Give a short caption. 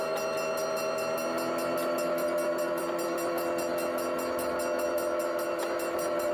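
Homemade ride-on mini train rolling along its narrow-gauge steel track, with a steady whine made of several pitches held together.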